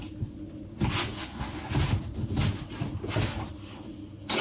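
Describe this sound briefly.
Cordless drill working into a wooden block.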